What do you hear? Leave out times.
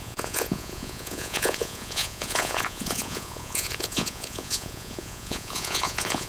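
Irregular sharp clicks and crackles as thin dry kindling is pushed into a clay stove and catches fire.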